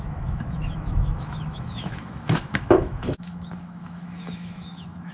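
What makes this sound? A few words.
footsteps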